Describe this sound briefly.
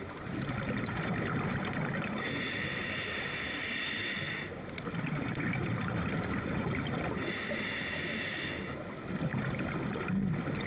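A scuba diver's regulator breathing underwater.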